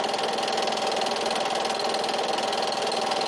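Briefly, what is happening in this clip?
8mm film projector running, a steady mechanical sound with a constant hum and no change in pace.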